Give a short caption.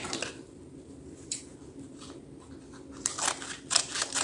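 Scissors snipping through a paper coffee filter: quiet, separate cuts.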